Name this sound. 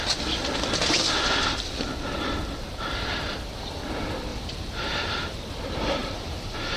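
breathing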